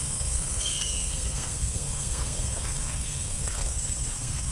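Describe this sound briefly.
A steady high insect drone over a low rumble of phone handling, with scattered light footsteps and rustles in grass and dry leaves.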